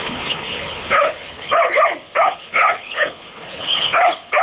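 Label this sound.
dog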